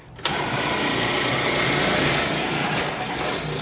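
Countertop food processor motor running while it shreds red cabbage. It starts about half a second in, runs steadily, and cuts off just before the end.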